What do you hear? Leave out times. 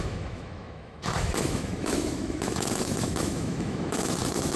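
Aerial firework shells bursting overhead in a rapid series of sharp bangs over a low rumble.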